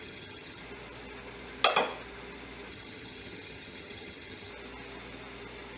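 A table knife clinks once against a ceramic plate about two seconds in, with a short ring, while slicing soft boiled cornmeal dumplings. A faint steady hum runs underneath.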